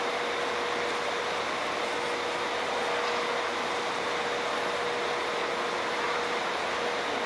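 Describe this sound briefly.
Manchester Metrolink trams at a junction: a steady mechanical hum with one constant mid-pitched tone over a broad, even background rush.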